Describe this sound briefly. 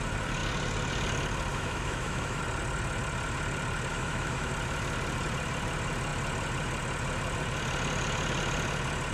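Tractor diesel engine idling steadily close by.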